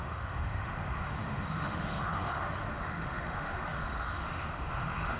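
Virgin Atlantic Boeing 747 landing: a steady jet rushing sound with a low rumble beneath, swelling slightly a couple of times.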